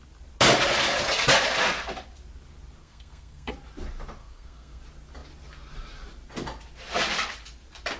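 A golf club strikes a plastic bottle pressurised with dry ice about half a second in, a loud hit and clatter lasting about a second and a half as the bottle is knocked away. Softer knocks and handling noises follow as the unburst bottle is picked up and set back down.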